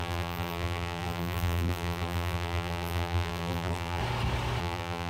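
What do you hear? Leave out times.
Steady low machine hum, like a motor or engine running, with a few faint soft knocks.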